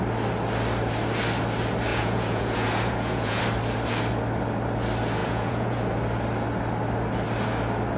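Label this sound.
floor brush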